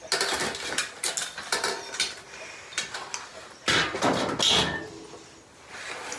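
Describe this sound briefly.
Metal bicycle parts and tools clinking and clattering in irregular knocks as a bike is worked on by hand.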